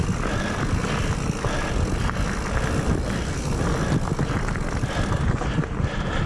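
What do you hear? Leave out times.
Mountain bike riding fast over a dirt singletrack: a steady rush of wind buffeting the microphone, with tyres rolling over dirt and leaves and the bike rattling over bumps in a run of quick knocks.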